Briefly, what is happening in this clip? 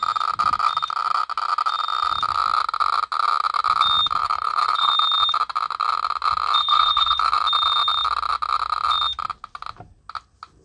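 Geiger counter held against pitchblende uranium ore, clicking so fast that the clicks run together into a steady buzz: a very high count rate, over 500,000 counts per minute. Short high beeps come in at irregular intervals.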